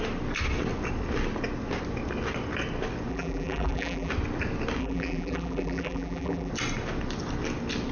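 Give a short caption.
Hard-shell corn tacos being bitten and chewed: a string of crisp shell crunches amid steady chewing.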